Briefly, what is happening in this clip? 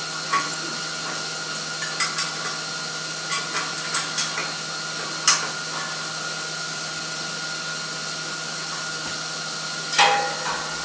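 Scattered metal taps and clanks as the steel implement stand and tools are handled.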